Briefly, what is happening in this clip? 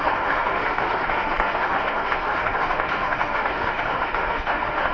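Audience applauding.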